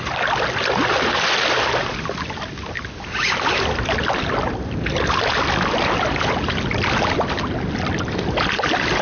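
Choppy river water splashing and slapping, coming in surges, as a hooked fish thrashes and rolls at the surface close to the boat.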